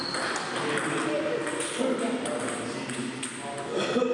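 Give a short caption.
Table tennis rallies: the plastic ball clicks off the rubber paddles and pings as it bounces on the table, many times over, with voices in the hall behind.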